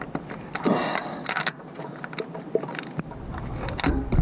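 Small ratcheting wrench turning a spark plug socket to back a spark plug out of an engine: scattered ratchet clicks and metal taps and scrapes, with a few heavier knocks near the end.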